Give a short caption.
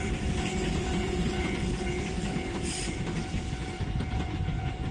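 Railway level-crossing warning bell ringing steadily while a Tobu 200 series limited express electric train rolls over the rails.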